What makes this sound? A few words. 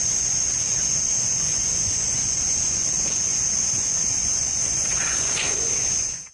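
insects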